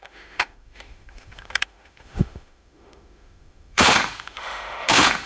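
A few faint handling clicks and a low thud, then an HK G36C 5.56 mm rifle fires three short full-auto bursts about a second apart, starting about three and a half seconds in.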